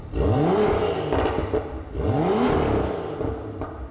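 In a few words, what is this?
car exhaust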